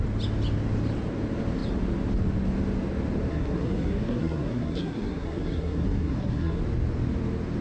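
Steady low diesel engine drone of the approaching car ferry Ishitegawa, carried across the harbour water. A few brief high chirps sound near the start and again about five seconds in.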